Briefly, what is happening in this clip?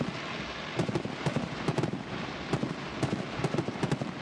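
Aerial fireworks shells bursting in a dense barrage.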